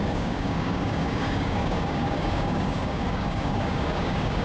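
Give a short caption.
JR Kyushu 815 series electric train running.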